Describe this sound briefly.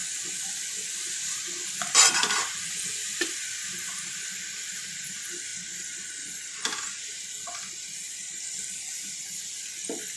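Sliced onions frying in hot oil in a non-stick wok with a steady sizzle, browning toward golden.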